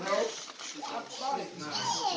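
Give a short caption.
Children's voices: chatter and talk going on throughout, not clear enough to make out as words.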